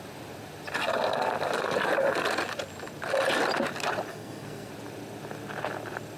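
Metal scraping and rattling as an old brake caliper and a caliper compressor tool are handled and set in place, in two bursts, the first about half a second in. Later come a couple of faint clicks as the compressor's screw handle is turned to push the piston back.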